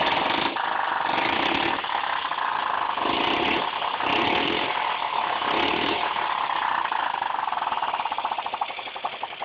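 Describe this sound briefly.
Honda C100 Super Cub's small single-cylinder four-stroke engine running on a test, a loud rapid chatter of firing.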